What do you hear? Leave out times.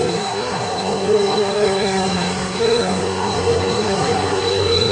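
Bissell upright vacuum cleaner running over carpet with a steady whine over a rumble.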